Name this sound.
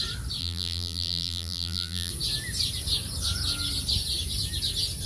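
birds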